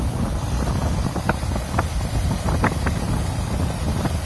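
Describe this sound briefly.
Wind blasting across the microphone of a moving vehicle: a dense, steady low rumble with occasional short crackles.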